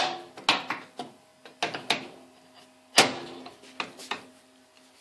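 Levers of a Logan lathe's quick-change gearbox being shifted to change the automatic feed rate: a string of sharp metallic clunks and clanks, the loudest about a third of a second and about two and a half seconds in, some ringing briefly. A faint steady hum runs underneath.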